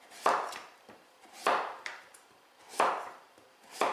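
Chef's knife slicing through delicata squash and striking a wooden cutting board, about four cuts at a steady pace of roughly one a second.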